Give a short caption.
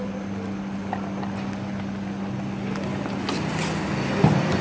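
Kitchen background at pots of porridge simmering over gas burners.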